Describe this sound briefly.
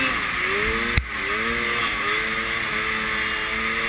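Arctic Cat M7 snowmobile's 700 cc two-stroke twin running under load in deep powder, its revs climbing and dropping again and again, over a steady rushing noise.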